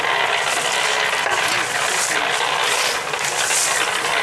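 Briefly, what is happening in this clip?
Small portable concrete mixer running, its drum churning sand and cement with a steady rattling grind. A shovel scoops sand.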